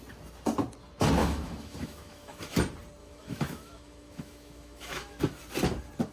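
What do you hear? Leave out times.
Cardboard boxes of boxed subwoofers and audio gear being set down and shifted on a boat's deck: a run of irregular thumps and knocks with brief scraping.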